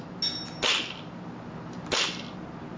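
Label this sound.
airsoft gun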